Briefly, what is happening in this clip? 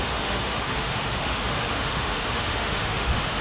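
Steady rushing hiss of a lake jet fountain's spray falling back onto the water.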